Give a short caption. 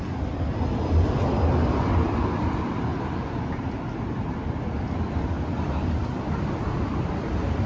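Road traffic on a city street: cars passing one after another, engine and tyre noise swelling and fading as each goes by.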